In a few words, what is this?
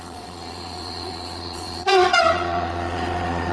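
locomotive horn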